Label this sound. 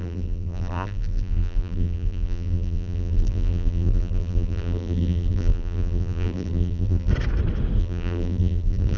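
wind noise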